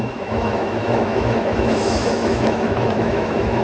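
Steady low background rumble with a faint hum, and a short hiss of higher noise about halfway through.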